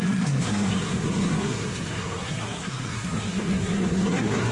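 A low, steady engine hum from road traffic, easing off in the middle and coming back about four seconds in, over broth bubbling in a pan of chicken on a wood fire.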